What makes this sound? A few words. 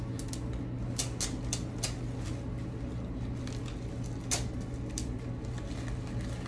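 artificial flowers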